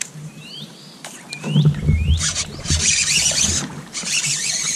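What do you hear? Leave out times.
Fishing sounds from a kayak: a baitcasting rod and reel being handled, cast and reeled in.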